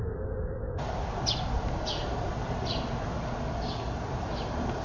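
A small bird calling: short, high notes repeated about once every half second to second, growing fainter, over a faint outdoor background.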